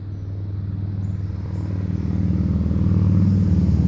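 Engine rumble of a passing motor vehicle, growing steadily louder as it approaches and loudest near the end.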